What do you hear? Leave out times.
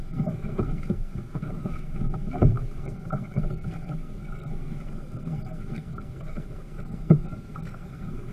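Water splashing and slapping against the plastic hull of a Viking Profish Reload kayak under way, with frequent irregular knocks and thumps.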